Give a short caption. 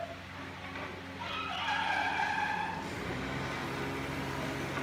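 Steady machine hum.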